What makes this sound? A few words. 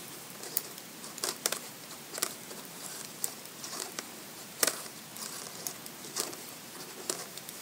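knitting needles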